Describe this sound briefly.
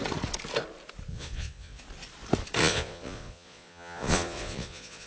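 Mountain bike riding down a rough, rocky singletrack: tyres rolling and crunching over stones and the bike rattling, with many sharp knocks.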